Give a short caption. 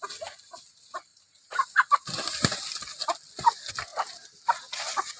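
A chicken squawking and clucking in alarm while being chased, in many short, separate calls.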